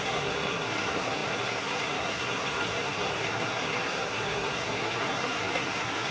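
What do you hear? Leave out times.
Wood-Mizer LT50 Wide portable sawmill engine running steadily.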